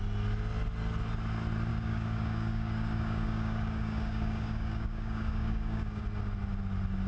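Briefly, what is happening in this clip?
Motorcycle engine heard from an onboard camera while riding through a series of bends, the revs rising and falling with the throttle, with steady wind rush over the bike.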